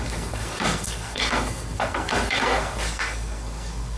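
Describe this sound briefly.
Electric drill boring into a small wooden block.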